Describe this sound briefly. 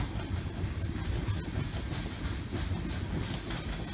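A freight train rolling past: a steady heavy rumble of railcars with clacking from the wheels on the rails.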